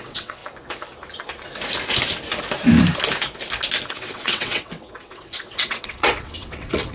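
Chopsticks clicking and tapping irregularly against the stainless steel skillet as they stir the hotpot ingredients in broth, with one sharper knock about six seconds in.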